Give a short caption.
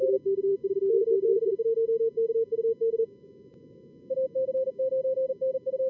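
Simulated CW pileup from SkookumLogger practice mode: several callers sending Morse code at about 38 words per minute on slightly different pitches, overlapping each other, over a bed of narrow-band receiver hiss.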